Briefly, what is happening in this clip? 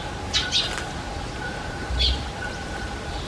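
Eurasian tree sparrows chirping in short, clustered bursts, with the soft flutter of a sparrow dust-bathing in gravel.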